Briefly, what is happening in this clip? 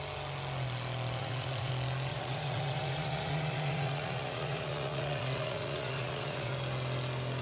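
Diesel tractor engine at full power pulling a weight-transfer sled, running loud and continuous.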